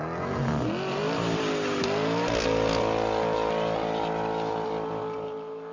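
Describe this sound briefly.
Car engine revving: a deep rumble.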